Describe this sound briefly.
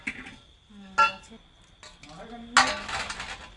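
Small fish being washed by hand in a stainless steel bowl: a few metallic clinks of the bowl.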